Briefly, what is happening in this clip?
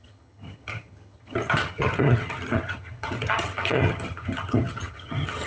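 Close-up sounds of a man eating.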